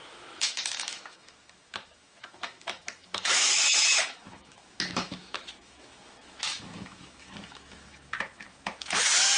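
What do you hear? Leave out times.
Power drill with a Torx bit backing screws out of a plastic vacuum cleaner housing.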